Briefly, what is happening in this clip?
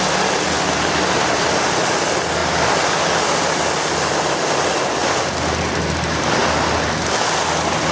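Rushing noise of wind and snow on a ski slope.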